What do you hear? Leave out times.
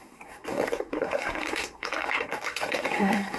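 Fingers picking and pulling at the cardboard door of an advent calendar box to open it: irregular scratching and many small sharp clicks and taps.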